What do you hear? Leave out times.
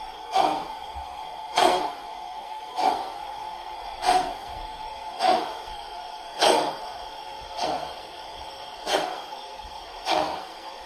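Sound system of a 1:32 brass model of a class 64 tank steam locomotive with an ESU LokSound 5 XL decoder.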